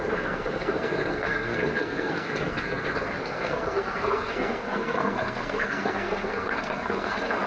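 Thermal spring water running steadily from a spout and splashing into a stone basin.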